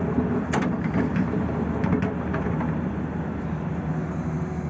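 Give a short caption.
Tata Hitachi crawler excavator's diesel engine running steadily under digging load as the bucket works soil and rock, with a faint whine that comes and goes and scattered knocks.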